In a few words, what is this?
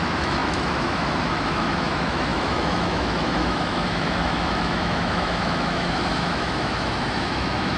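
diesel engine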